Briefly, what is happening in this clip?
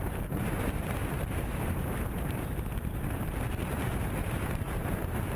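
Steady wind buffeting the microphone on a small open boat at sea: a loud, even low rumble with no distinct events.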